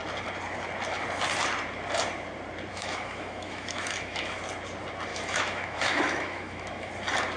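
Dry tile mortar powder pouring from a paper bag into a bucket of water, with the bag's paper crackling and rustling several times as it is shaken and handled.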